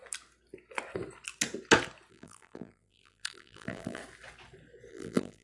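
Close-miked wet chewing and lip-smacking of a person eating, with sharp clicks; a short pause about two seconds in, then more chewing as he bites into a soft dinner roll.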